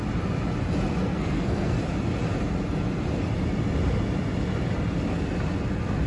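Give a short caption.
Steady road and wind roar inside a car cruising at expressway speed, deep and even throughout.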